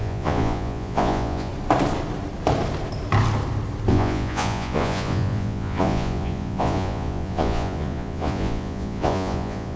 Walking inside the Invalidovna building and leaving to the park outside.
Prague, Czech Republic, 16 June